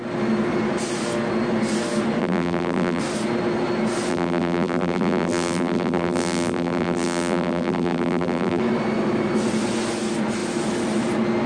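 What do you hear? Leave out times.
A paint-spraying rig runs steadily: the drone of its air turbine under the hiss of air and coating from the spray gun.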